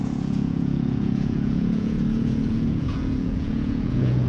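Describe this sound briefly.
An engine running close by, loud and steady.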